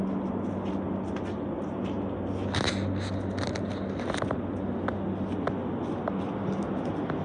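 A fan running with a steady low hum and a whoosh of moving air. Several sharp clicks sound over it, the loudest about two and a half seconds in.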